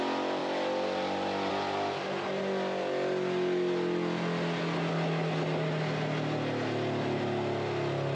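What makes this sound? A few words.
truck engine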